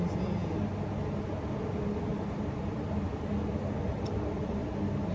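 Passenger train running, a steady low rumble with a faint hum, heard from inside the carriage.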